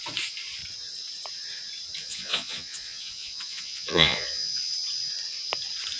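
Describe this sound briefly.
Knife cutting up a raw chicken against a wooden chopping block: scattered soft knocks and handling sounds.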